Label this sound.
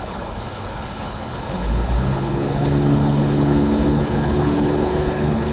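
engine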